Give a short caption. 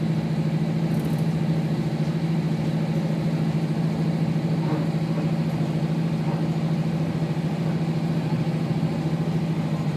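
Kashima Rinkai Railway 6000-series diesel railcar's engine running steadily under way, a strong low drone heard from inside the passenger cabin.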